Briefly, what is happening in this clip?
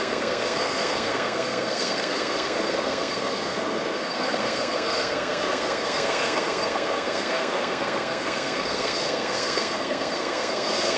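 Medical helicopter's turbine engines running steadily while it sits on the ground: a constant high whine over an even rushing noise.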